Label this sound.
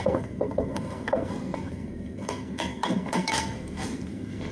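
spoon and bowl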